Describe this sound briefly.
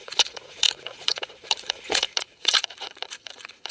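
Dog-worn camera rustling and crackling with rapid clicks as the dog moves through plants and grass, in three stretches with short pauses between.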